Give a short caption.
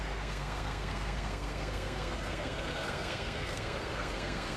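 Busy airport terminal ambience heard while walking: a steady low rumble under background voices and chatter of people around.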